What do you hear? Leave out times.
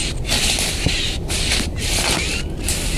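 Footsteps and rustling through dense brush and leaf litter as a person searches the undergrowth, with a few sharp twig snaps.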